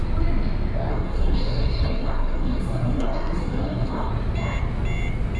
Hongkou District, Shanghai - Line 8(Shanghai metro)
from Siping Road station To Hongkou Football Stadium station, Binaural recording, Zoom H6+ Soundman OKM II
Hongkou, Shanghai, China, 23 November 2013, 11:47